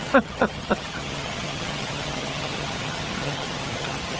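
Steady rush of moving water. Near the start come three short, loud squeaks that each fall quickly in pitch, about a third of a second apart.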